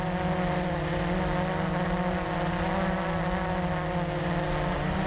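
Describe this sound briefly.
Blade 350 QX quadcopter's four brushless motors and propellers humming steadily, heard close up from the GoPro mounted on its frame.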